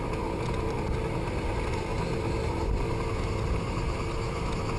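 Motor scooter's small engine running at a steady speed while riding, under an even rush of wind and road noise, with a brief knock about three seconds in.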